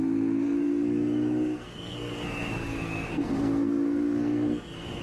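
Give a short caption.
Motorcycle engine heard from the rider's seat as the bike is ridden along a street. The engine note climbs and falls several times, with brief dips in loudness between pulls.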